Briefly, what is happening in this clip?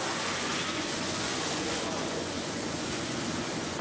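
Pressure-washer spray hissing against a semi truck, the spray swelling and easing in stretches as the wand moves, over a steady low hum.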